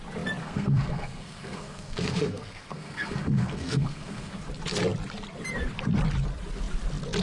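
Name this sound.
paddle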